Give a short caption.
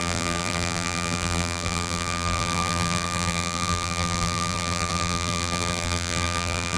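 Automatic abrasive belt grinder with its conveyor feed running steadily: an electric-motor hum with a steady high whine over the noise of the moving belt.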